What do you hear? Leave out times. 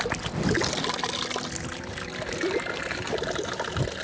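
Water trickling from a bamboo pipe spout and splashing as hands are rinsed under the stream.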